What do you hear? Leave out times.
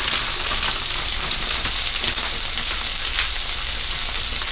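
Spicy Thai shrimp fried rice sizzling in butter in a skillet.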